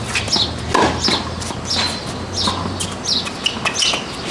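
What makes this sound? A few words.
tennis racket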